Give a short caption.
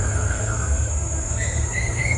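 Outdoor ambience with birdsong.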